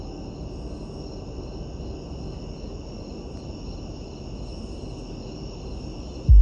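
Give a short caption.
Crickets chirring steadily.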